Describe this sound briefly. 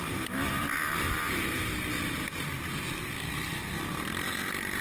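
Motocross bike engine racing on a dirt track, heard from on board: its pitch climbs and drops back again and again as the rider opens the throttle and shifts.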